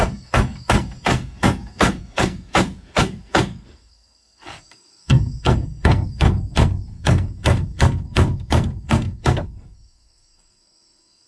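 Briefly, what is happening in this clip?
Claw hammer driving nails through a wooden strip into plank wall boards.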